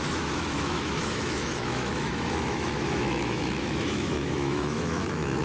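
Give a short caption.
A pack of off-road motorcycles revving together at a race start, the engines rising and falling in pitch as they ride off.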